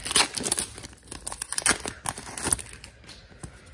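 Hands tearing open a hockey card pack and crinkling its wrapper: a busy run of crackling tears and crinkles that thins out and fades near the end.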